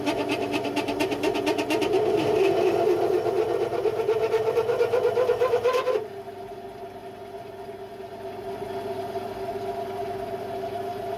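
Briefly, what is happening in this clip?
Small metal lathe running with a steady motor hum while the turbine's main shaft is turned.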